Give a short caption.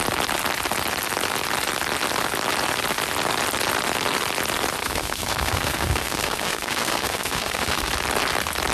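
Steady rain falling on pavement and street, an even hiss of drops.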